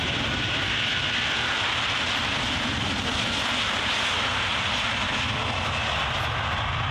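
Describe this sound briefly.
Airbus A330-300 jet engines spooling up.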